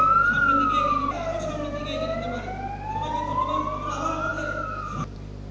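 A wailing siren, its pitch rising and falling in slow, overlapping sweeps, loudest at first and cutting off suddenly about four and a half seconds in.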